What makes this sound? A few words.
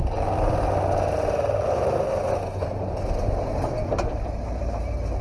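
truck engine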